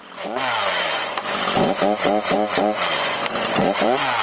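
Echo two-stroke chainsaw running, its engine speed rising and falling in quick, regular surges, about four a second.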